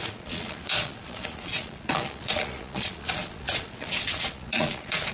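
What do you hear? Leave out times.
Wooden chopsticks clicking and scraping against a plate as raw pig lung pieces are stirred with chopped ginger and garlic.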